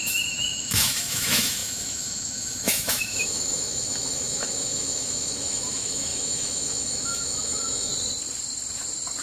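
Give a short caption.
A steady, high-pitched chorus of insects.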